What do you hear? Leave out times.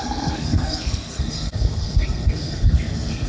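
Birds chirping outdoors, with many short, quick calls throughout.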